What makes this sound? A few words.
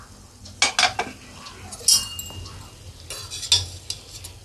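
spoon and pot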